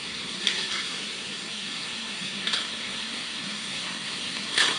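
Onion, leek, celery and carrot sizzling gently in butter in a pan, sweating without colour, while flour is spooned in. A metal spoon clinks three short times, the loudest near the end.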